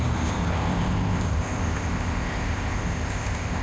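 Steady low rumble of a vehicle heard inside a car cabin, with a few faint clicks and taps from a dipping-sauce cup being handled.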